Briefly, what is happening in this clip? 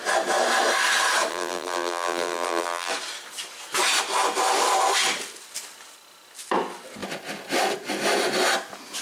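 Taylor Tools No. 5½ jack plane cutting white oak, hand-planing a post face flat in a run of long rasping strokes.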